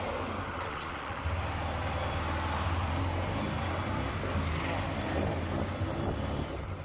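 Motorcycle engine running steadily at road speed, with a constant wind and road rush.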